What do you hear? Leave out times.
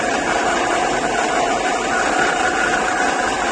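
KL180 flat-die animal feed pellet mill with four rollers running under load, pressing oat husk and oat powder into pellets. A steady, loud machine noise with a faint held hum.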